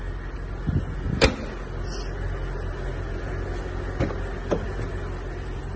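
Car body handling: two loud sharp knocks about a second and a half apart, then a few softer clicks, over a steady low hum. They fit the trunk being closed and a rear door being opened on a Mercedes-Benz saloon.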